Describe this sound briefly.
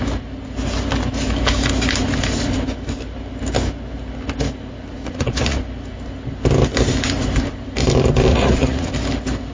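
A sheet of coloured origami paper being folded and creased by hand on a table.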